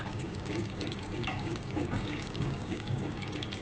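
Cumin seeds sizzling and spluttering in hot cooking oil in a frying pan: a steady fizz with many small scattered pops, the sign that the oil is hot enough to temper the seeds.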